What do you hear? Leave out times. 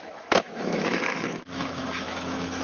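Skateboard rolling on asphalt, with repeated sharp clacks of the tail popping and the board landing as flip tricks are tried.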